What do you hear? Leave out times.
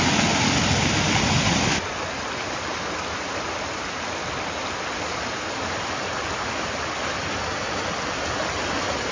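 Small brook waterfalls pouring over rock ledges, swollen with spring run-off: a steady rushing of water.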